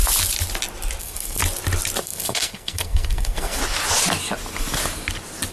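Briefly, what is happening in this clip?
Irregular crinkling and rustling as a cat plays with a crinkly toy, with a few sharp taps in between.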